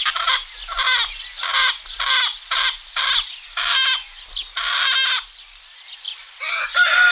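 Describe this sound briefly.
Domestic chickens clucking in many short repeated calls, with a rooster crowing, and small birds chirping in the background.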